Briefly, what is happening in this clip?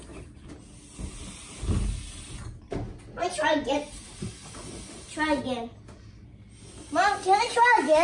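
Breath hissing as a stretchy balloon ball is blown up through its stick, with a few soft thuds.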